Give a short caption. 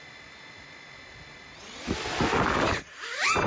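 5-inch FPV quadcopter's brushless motors whining faintly and steadily at idle.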